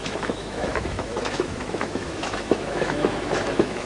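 Footsteps on a paved street: a run of light, irregular taps over faint outdoor background noise.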